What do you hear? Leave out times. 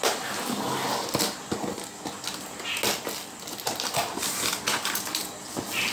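A cardboard box wrapped in packing tape being opened by hand: tape crackling and cardboard rustling and scraping, with several sharp knocks.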